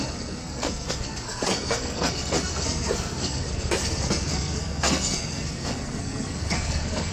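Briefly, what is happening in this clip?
Wheels of a Pakistan Railways passenger train clacking over rail joints and yard points as it leaves the station, with uneven clacks over a steady low rumble.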